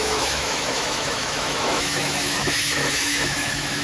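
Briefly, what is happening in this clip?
Portable high-pressure water washer running steadily, its motor humming under the hiss of the water jet as it sprays the condenser coil fins of an air conditioner's outdoor unit.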